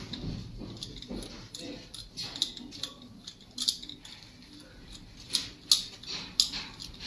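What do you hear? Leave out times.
Hand tools and compression-tester fittings clicking and clinking irregularly against the cylinder head of a bare diesel engine as the gauge is moved to the next cylinder.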